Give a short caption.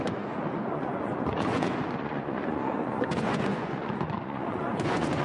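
Large fireworks display.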